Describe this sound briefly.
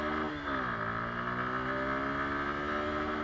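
Suzuki Gixxer SF 150's single-cylinder engine accelerating hard from a standstill.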